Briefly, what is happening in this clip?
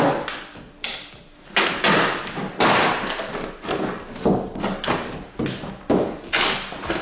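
Squeegee working wet paint protection film onto a car bonnet: a run of scraping swipes over the film, with light knocks between them.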